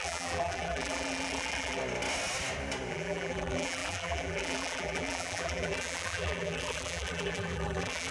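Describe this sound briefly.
Tuned single-cylinder two-stroke moped engine started and running on a dyno.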